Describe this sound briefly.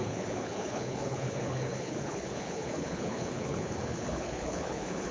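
Steady background noise of a large exhibition hall, an even rush with no distinct event standing out.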